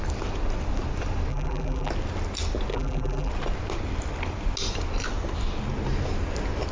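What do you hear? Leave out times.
Close-up chewing and crunching of crispy fried fish with rice, eaten by hand, with irregular wet mouth clicks and smacks.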